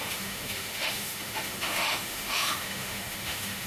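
Paper banknotes rustling in short crinkles as they are handled and counted, a few times, the loudest about two and a half seconds in, over a faint steady low hum.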